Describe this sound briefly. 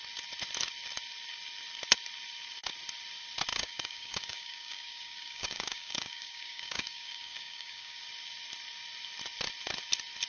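Sparse clicks, taps and light knocks from hand-assembling a flat-pack particleboard drawer, as its parts and screws are handled and fitted together.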